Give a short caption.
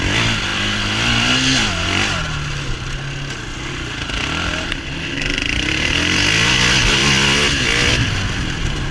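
KTM quad's single-cylinder four-stroke engine revving hard under riding, its pitch climbing and falling again and again through throttle and gear changes.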